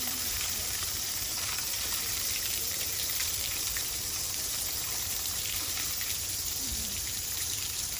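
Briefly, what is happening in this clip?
Water jet from a hose spraying and splattering onto an elephant's head and body: a steady, continuous hiss of spray.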